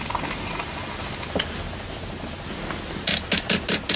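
A small dog stirring under blankets: mostly quiet, then four quick, short noises in a row near the end.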